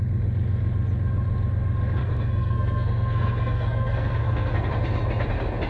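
Puch Maxi moped's single-cylinder two-stroke engine running steadily at riding speed with wind noise, while a freight train runs past alongside. A thin steady tone fades out about three and a half seconds in.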